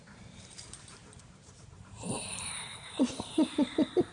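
Dog play-vocalizing in a quick run of short pitched grunts, about five a second, starting about three seconds in and each dipping in pitch. A breathy huff comes just before.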